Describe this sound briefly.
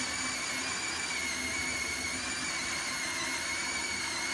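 DeWalt DCD130 60-volt FlexVolt drill/mixer running at its single 600 RPM speed, turning a 4-inch hole saw through a wooden board with a steady motor whine.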